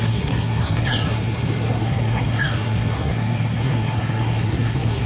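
A steady low engine hum, with a few short, falling bird chirps scattered over it.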